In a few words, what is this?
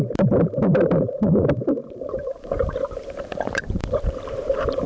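underwater water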